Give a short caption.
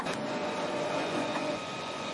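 CNC hydraulic tube-punching machine running with a steady machine whine.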